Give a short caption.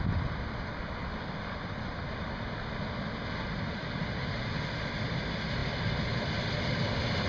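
ET2M electric multiple unit approaching and running past along the platform.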